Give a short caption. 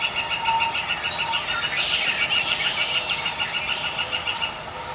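Outdoor field ambience of birds calling.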